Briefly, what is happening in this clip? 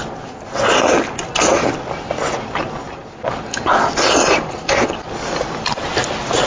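Close-up eating sounds: meat being bitten and pulled off a cooked sheep's head with gloved hands, chewing, and irregular sharp clicks.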